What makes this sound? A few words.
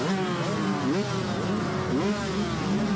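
motocross bikes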